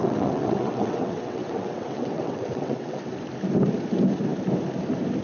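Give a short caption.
Heavy rain falling steadily.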